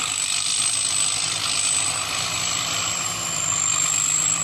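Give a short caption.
Engine of a homemade rice harvester running steadily, with a constant thin high-pitched whine over it.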